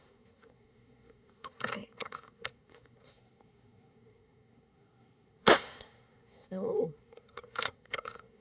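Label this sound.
air rifle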